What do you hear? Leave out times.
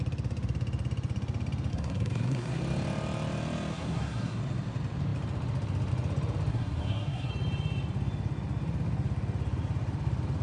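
Brand-new Honda CG125's single-cylinder four-stroke engine running at idle, heard close to the exhaust muffler.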